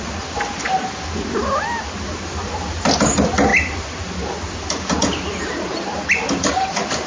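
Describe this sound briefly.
Grey-headed woodpecker pecking and probing at weathered wooden roof boards: irregular clusters of sharp taps, with short chirps and whistles of birds in the background.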